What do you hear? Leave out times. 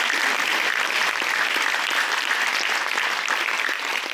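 A large audience applauding steadily with dense clapping.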